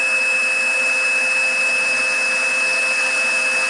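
Embossing heat tool running steadily on its high setting: a constant rush of blown air with a steady high whine, melting white embossing powder on a Versamark-stamped image.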